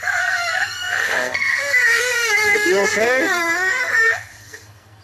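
A man crying in an exaggerated, high-pitched, wavering wail for about five seconds, then falling quiet.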